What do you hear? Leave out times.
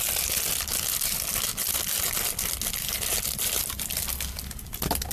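Plastic Amazon mailer bag rustling and crackling as it is handled and cut open with scissors.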